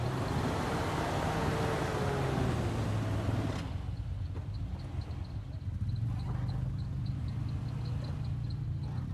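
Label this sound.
RC truck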